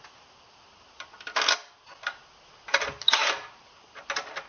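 Cordless impact driver run in short bursts, three times, running in the 10 mm mounting bolts of the recoil starter on a Honda GX200 engine. The second burst is the longest.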